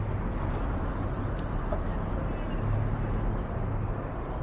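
Steady low rumble of city street traffic, with a single faint click a little over one and a half seconds in.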